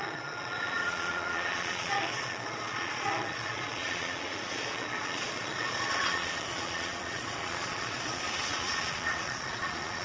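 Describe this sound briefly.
Freight train's diesel-electric locomotives running under power, a low steady engine drone with high whining tones above it, growing louder as the train draws closer.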